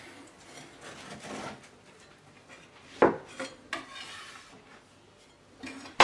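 A large kitchen knife sawing through a tart's crunchy caramelised macadamia nut topping and shortcrust base, a rasping, crackling scrape. Then a few sharp knocks follow, the loudest near the end.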